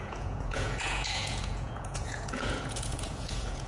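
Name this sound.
monkey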